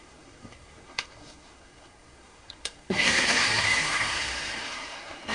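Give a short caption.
Sujata mixer grinder run in short pulses.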